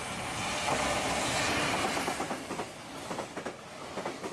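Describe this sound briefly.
A JR Freight EF210 electric locomotive and its freight train passing through a station at high speed.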